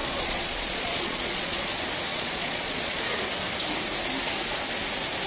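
Heavy rain pouring down steadily: an even, unbroken hiss of a downpour.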